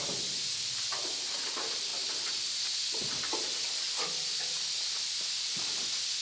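A steady, loud high-pitched hiss, with faint voices under it, that cuts off suddenly near the end.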